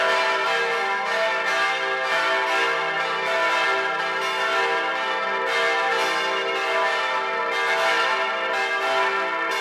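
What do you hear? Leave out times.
Full peal of four 1953 Rincker bronze church bells tuned e', g', a' and c'', swinging on straight yokes and ringing together, heard up close inside the belfry. The strikes overlap in a loud, steady jumble of ringing tones.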